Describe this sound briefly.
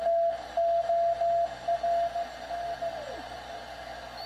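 Morse code (CW) signal heard through a 40-metre direct-conversion receiver: a beat note of about 600 Hz keyed on and off over band hiss.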